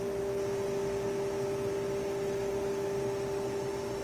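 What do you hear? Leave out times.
Océ Arizona flatbed printer running as it prints.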